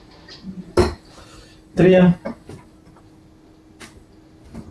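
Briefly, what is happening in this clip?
Steel-tip darts at a dartboard.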